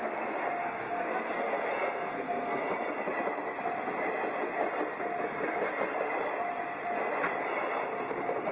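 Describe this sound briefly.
A JR Freight container train rolls slowly through a level crossing, its wagon wheels clacking over the rail joints. Over the train noise, the crossing's warning bell dings steadily and repeatedly.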